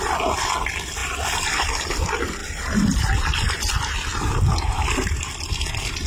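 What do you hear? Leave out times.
Water from a garden hose trickling and splashing onto an elephant's trunk tip as the elephant drinks from it, with irregular low rumbles.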